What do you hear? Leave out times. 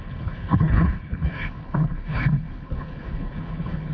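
Water rushing and splashing along an inflatable banana boat under tow.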